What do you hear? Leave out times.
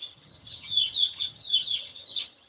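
Blue-rumped parrots (tanau) calling.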